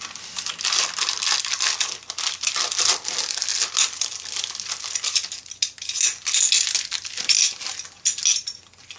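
Packaging rustling and crinkling as small parts are handled and unwrapped, with a few sharper clicks. It drops to a brief lull about eight and a half seconds in.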